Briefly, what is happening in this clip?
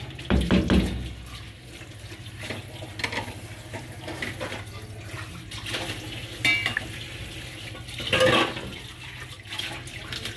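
Spatula stirring and scraping yogurt-marinated chicken in a nonstick pan, with scattered knocks against the pan.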